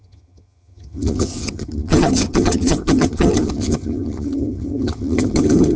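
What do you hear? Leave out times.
Barn owl attacking pigeons in a wooden nest box: wings beating and bodies thrashing and knocking against the box in a loud, irregular scuffle.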